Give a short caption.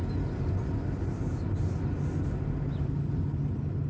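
Car driving through city streets: a steady low rumble of engine and road noise, easing off briefly a couple of times.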